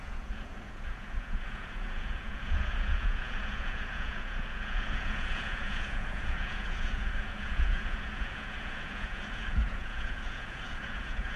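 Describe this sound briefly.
Wind rushing over the microphone of a camera on a moving bicycle: a steady hiss.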